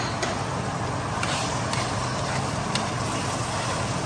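Steady hiss of a gas hob burner under a frying pan of oil, chopped peppers and spices cooking gently. A sharp click at the start and a few lighter clicks follow, a metal spoon knocking against the pan as it stirs.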